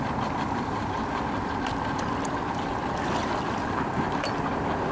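Steady outdoor background noise of light wind and water, with two faint sharp clicks, about two seconds in and again near the end.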